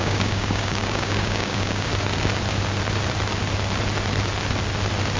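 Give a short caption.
Steady hiss with a low, even hum from the soundtrack of an old 1950s film, with no other sound.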